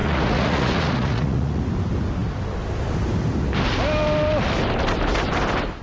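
Airflow buffeting the microphone of a paraglider pilot in flight, a constant low rumble with louder gusts near the start and again from about three and a half to five and a half seconds in. A short steady tone sounds once about three and a half seconds in.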